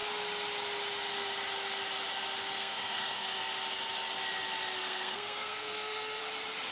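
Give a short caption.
Magnetic core drill (A10) boring into a steel post with an annular cutter: a steady electric motor whine under load.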